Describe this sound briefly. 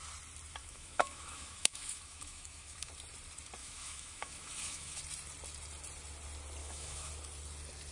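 Food sizzling as it fries in a pan.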